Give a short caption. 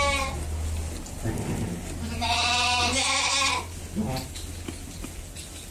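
Bleating from a penned flock of sheep and goats.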